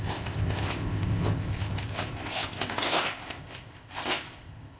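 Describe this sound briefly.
Clear plastic packaging bag crinkling and rustling in the hands as it is pulled open and the rubber belt inside is handled, in a run of irregular crackles.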